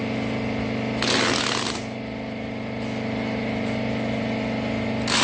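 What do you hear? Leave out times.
Textile rag hydraulic baler's motor and pump running with a steady hum, its tone changing as the ram works.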